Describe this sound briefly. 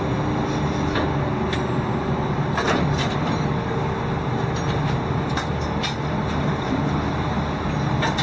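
Steady drone of a ship's deck machinery, with a winch paying out wire to lower a load over the side.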